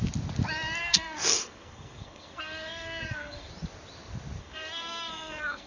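Domestic tabby cat meowing three times, each call under a second long, about two seconds apart. A low rumble of handling or wind noise is heard in the first second.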